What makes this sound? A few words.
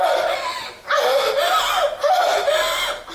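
woman's voice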